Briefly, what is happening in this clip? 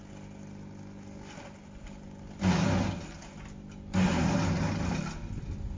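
Kelani Komposta KK100 compost shredder's motor running with a steady hum while gliricidia branches are fed in. Each feed brings a loud burst of chopping and shredding.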